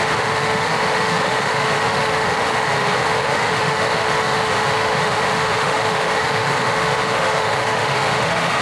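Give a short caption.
John Deere 6150R tractor's six-cylinder diesel engine idling steadily, still cold, heard close at the rear of the tractor.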